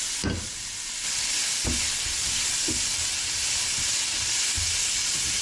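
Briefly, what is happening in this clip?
Food frying and sizzling in a pan on a stovetop.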